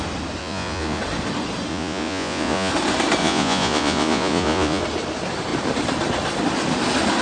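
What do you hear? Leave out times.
Freight train of enclosed autorack cars rolling past close by: a steady rumble and clickety-clack of steel wheels over the rail joints.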